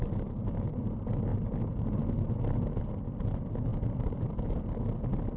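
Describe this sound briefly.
Wind rushing over a mounted camera's microphone, with steady road noise from riding along a street.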